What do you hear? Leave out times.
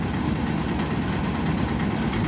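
Piaggio Ape Xtra LD autorickshaw's single-cylinder diesel engine idling steadily.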